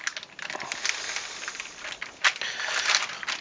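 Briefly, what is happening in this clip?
Thin plastic vacuum-pack bag crinkling and rustling as a raw pork roast is worked out of it by hand.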